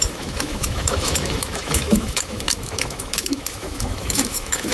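A metal ladle clinking and scraping against a cooking pot of shrimp and crab as it is stirred, in irregular sharp clicks, over a low wind rumble on the microphone.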